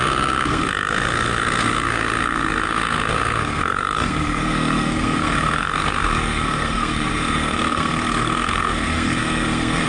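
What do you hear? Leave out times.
Honda 400EX sport quad's single-cylinder four-stroke engine running under way, its pitch rising and falling with the throttle.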